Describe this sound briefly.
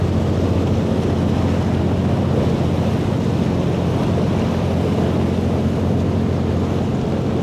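Motorboat engine running with a steady low drone, over crashing surf and wind buffeting the microphone.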